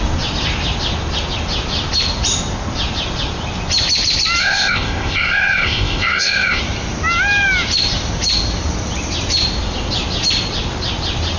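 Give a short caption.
Indian peafowl (peacock) calling.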